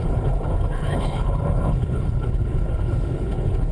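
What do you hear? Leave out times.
Steady low rumble of a Subaru Impreza 2.5TS's flat-four engine and tyres on a snow-covered road, heard from inside the cabin.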